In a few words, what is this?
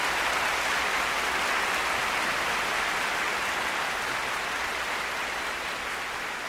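hiss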